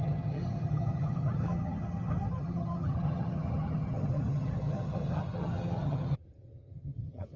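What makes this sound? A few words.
tractor engine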